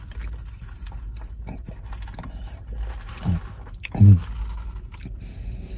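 A man sipping a drink through a straw from a foam cup, with faint wet mouth and swallowing sounds. About halfway through come two short hums that fall in pitch.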